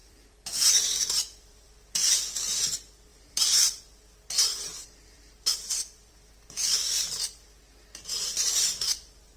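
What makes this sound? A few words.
whisk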